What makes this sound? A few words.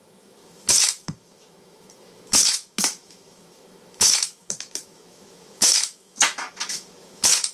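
airsoft shotgun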